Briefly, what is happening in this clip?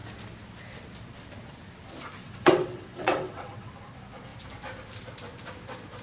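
A dog's collar tags and harness jingling in short bursts as it moves about sniffing.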